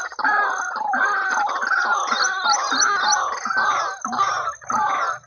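Recorded waterhen calls played through a small portable speaker as a lure: loud, harsh calls repeated in quick succession, with a brief break about five seconds in.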